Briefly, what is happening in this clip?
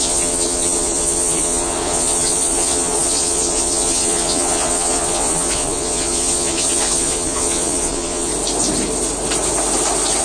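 Shower running: a steady spray of water that goes on without a break.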